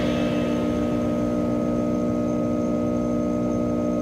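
A steady hum made of several held tones, unchanging throughout.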